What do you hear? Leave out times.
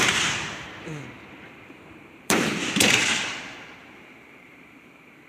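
Aerial fireworks shells bursting overhead.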